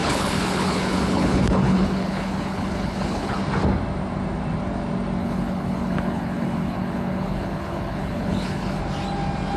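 Sliding doors of an SMRT C651 Siemens train closing with a sharp thump about one and a half seconds in, then a smaller knock about two seconds later. Under them the stationary train gives a steady low hum.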